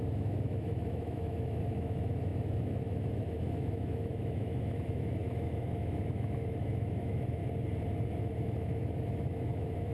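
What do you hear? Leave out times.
Light aircraft's piston engine and propeller running loud and steady in cruise flight, heard from a camera mounted outside on the airframe.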